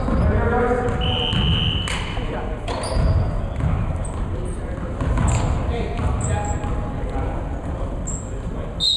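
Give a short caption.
Indoor basketball game: shouting voices from players and bench over a ball bouncing on the hardwood court floor, echoing in the gym.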